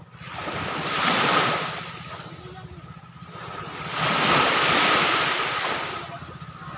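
Small sea waves breaking and washing up a beach, two swells of surf about three seconds apart.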